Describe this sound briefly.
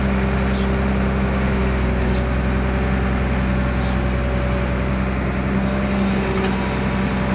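Hydraulic excavator's diesel engine running steadily under load as the bucket digs wet sand and mud out of a drainage ditch and dumps it, with a few short knocks from the bucket and boom.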